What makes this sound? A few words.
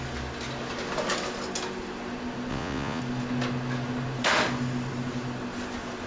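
handling noise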